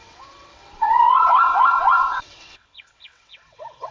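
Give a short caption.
A string of deer and zebra calls.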